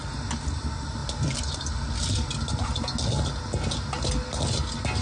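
Salted water with cumin seeds boiling hard in a large steel pot: steady bubbling with small pops, and two brief louder hissing splashes about two and four and a half seconds in.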